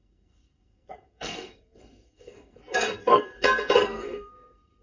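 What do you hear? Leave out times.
Light ringing clinks in quick runs of several strikes.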